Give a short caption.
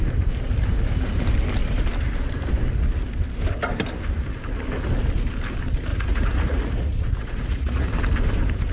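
Mountain bike descending a dirt flow trail: steady wind rush over the action camera's microphone and tyres rolling on dirt, with scattered rattles and knocks from the bike over bumps.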